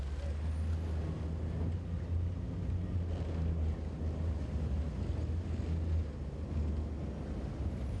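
Boat engine running with a steady low rumble, under wind on the microphone and water rushing along the hull. A thin high whine rises about a second in, holds, and falls away near the end.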